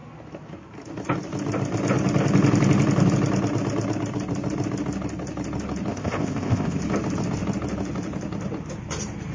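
Domestic straight-stitch sewing machine stitching through cloth: a rapid, even clatter of needle strokes that starts about half a second in and runs quietly, with a sharp click near the end.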